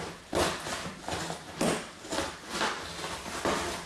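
Scissors cutting the packing tape on a cardboard shipping box: three sharp snips spread over a few seconds, with smaller scrapes and rustles of the cardboard between them.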